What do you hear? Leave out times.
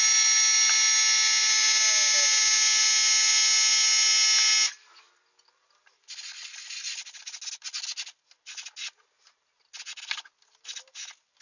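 Gravity-feed spray gun spraying paint: two long spells of steady air hiss with a whistling note in it.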